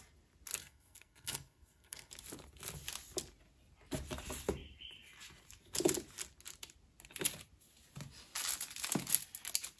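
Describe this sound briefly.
Manga paperback volumes being slid, pushed together and knocked into place on a bookshelf by hand: irregular scraping, rustling and crinkling, with a handful of louder thunks as the books hit the shelf and each other.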